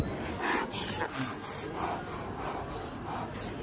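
A thump, then a run of short rubbing, rasping noises about twice a second on the microphone of a handheld phone being moved: handling noise.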